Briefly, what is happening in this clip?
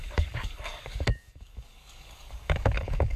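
Water splashing and sloshing at the side of a small boat as a caught fish is lowered into the river by hand and released, with a few louder splashes over a steady low rumble.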